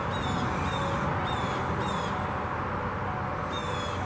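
A bird calling over and over: short high calls, each falling slightly at the end, about two a second in two runs with a pause between. Under them is a steady rushing wash of the river.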